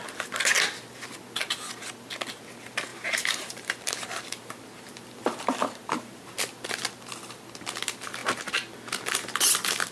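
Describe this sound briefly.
Foil trading-card pack wrapper crinkling and tearing as it is peeled open by hand, in irregular crackles.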